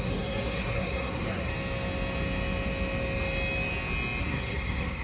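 Steady low mechanical hum with a few faint steady whining tones; the lowest of these tones fades out about two-thirds of the way through.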